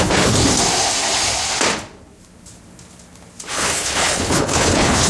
Opening and closing paper sliding door 01
Opening and closing paper sliding door.
door, japanese, paper, sliding